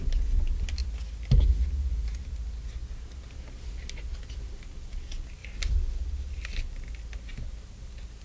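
Small clicks and scratches of fingers and a fingernail working the rubber grip loose from a Canon 60D's plastic body, as the camera is handled. Dull thumps come about one and a half seconds in and again around six seconds in.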